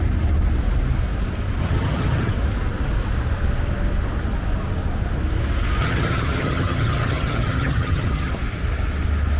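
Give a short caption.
City street traffic.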